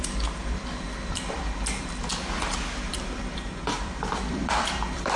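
Eating sounds: a metal fork clicking and scraping in a plastic food container, with chewing, heard as about a dozen small irregular clicks.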